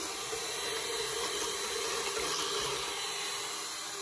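Black and Decker electric hand mixer running steadily, its twin beaters whisking cake batter in a stainless steel bowl, with a constant motor hum that eases slightly near the end.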